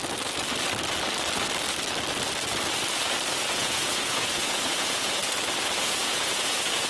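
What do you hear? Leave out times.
Road and engine noise inside a moving car.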